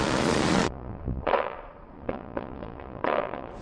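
Wind rushing on the microphone, cut off abruptly about a second in. A few sharp knocks and small clicks follow, the loudest about one and a half seconds in and another near the end.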